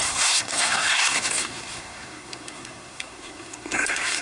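Plastic meat packaging crinkling and scraping as a pack of beef short ribs is cut open with a blade: several rustling scrapes in the first second and a half, then a pause, then another rustle about four seconds in.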